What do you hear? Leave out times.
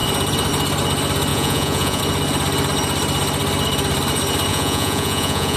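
A motor-driven machine running steadily and continuously, with a rapid hammering character.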